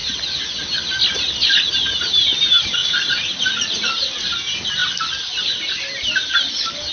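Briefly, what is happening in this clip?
A large flock of young chickens cheeping and peeping all at once, many short high calls overlapping without a break.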